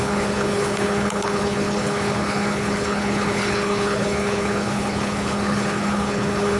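Snow machine running with a steady mechanical hum: a low drone with several higher tones above it. Three sharp clicks come a little over half a second in.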